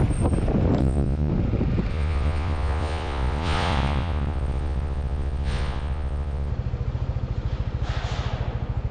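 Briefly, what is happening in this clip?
Yamaha NMAX scooter riding with wind rushing over the helmet camera's microphone.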